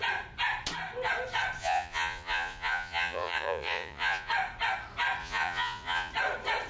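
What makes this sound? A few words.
dog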